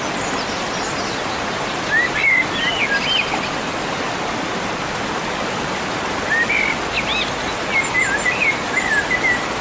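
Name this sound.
bird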